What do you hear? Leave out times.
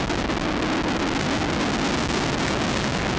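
Loud, steady rush of wind buffeting a rocket-mounted camera's microphone as the rocket descends under its parachutes.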